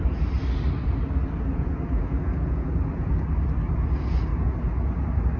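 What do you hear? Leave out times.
Steady low outdoor rumble, with a few faint, brief higher sounds over it.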